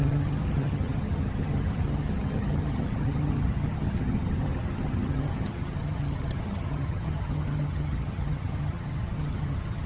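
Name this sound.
traffic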